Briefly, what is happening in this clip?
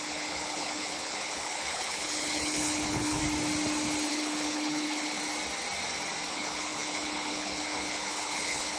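Pressure washer running.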